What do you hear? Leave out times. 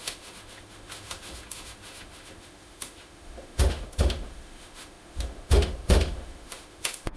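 Chisel tapping and picking at wooden window trim to dig out the heads of nails: irregular sharp taps and clicks.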